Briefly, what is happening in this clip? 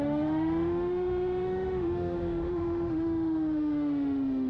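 Sport motorcycle engine heard onboard at speed, its note rising and falling slowly several times as the throttle is opened and eased. There are a few sudden small steps in pitch, and a low rush of wind runs underneath.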